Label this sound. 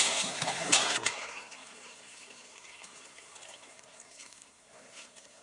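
hand pump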